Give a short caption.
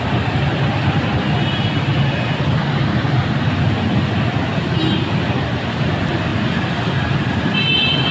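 Street traffic heard from above: a steady rumble of cars and motorcycles.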